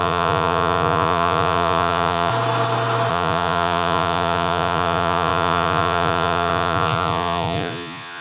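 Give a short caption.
Metal lathe running steadily, its three-jaw chuck spinning while a boring bar cuts inside the workpiece: a steady hum with two held tones over a hiss.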